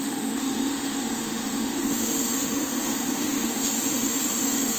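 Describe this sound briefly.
Tap water running into a bathroom washbasin.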